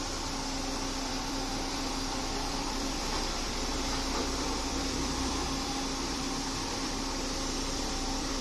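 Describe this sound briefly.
LiuGong single-drum road roller's diesel engine running steadily, a constant hum with a steady droning tone.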